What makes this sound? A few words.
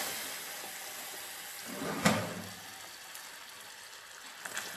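caramel sizzling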